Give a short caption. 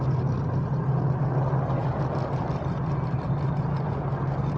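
Ride-on miniature steam locomotive running along its track, a steady rumble of the engine and wheels on the rails with steam hiss.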